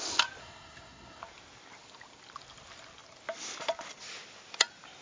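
A thermos and its cup handled while a hot drink is poured: a few sharp clicks and knocks of the flask, cap and cup, the loudest one about four and a half seconds in.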